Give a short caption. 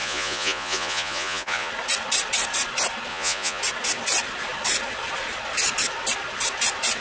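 A part being rubbed down by hand.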